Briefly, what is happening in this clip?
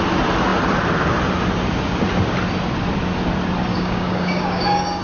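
A steam-hauled passenger train, LNER V2 locomotive Green Arrow and its coaches, rolling slowly past on the rails with the clickety-clack of wheels over rail joints.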